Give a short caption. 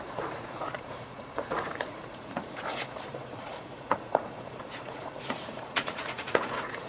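Wooden spoon stirring a thick, creamy chicken pie filling in an aluminium pot, with irregular light knocks and clicks of the spoon against the pot.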